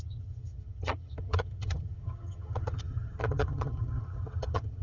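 Irregular sharp clicks and knocks of the plastic underside of a Bajaj Majesty ICX7 induction cooktop being handled and worked at with a screwdriver to open its casing, over a steady low hum.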